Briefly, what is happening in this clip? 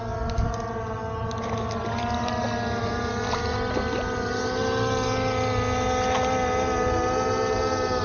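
Quadcopter camera drone hovering overhead: a steady whine of several pitches from its propellers, wavering slightly in pitch as it holds position.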